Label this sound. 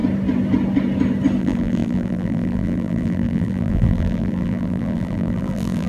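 machine hum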